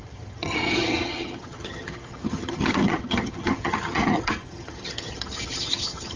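Hand tools being handled on a workbench: a rustle about half a second in, then a run of sharp clicks and knocks between about two and a half and four seconds in.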